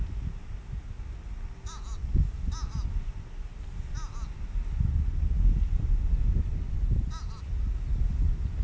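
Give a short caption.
Gusty wind rumbling on an outdoor microphone, with about eight short honking bird calls at uneven intervals.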